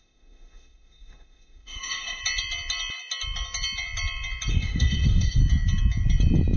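A cowbell on a grazing cow clanking over and over, its ring starting about one and a half seconds in. A low rumble from about halfway, like wind on the microphone, builds under it.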